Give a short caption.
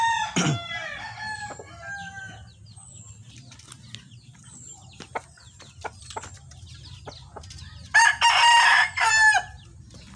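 Gamecock roosters crowing.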